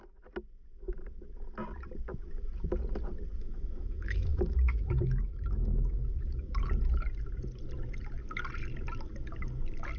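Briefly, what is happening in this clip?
Underwater sound picked up by a spearfisher's camera: a steady deep rumble of water moving against the housing, with bubbling and many scattered clicks and knocks from the diver's gear.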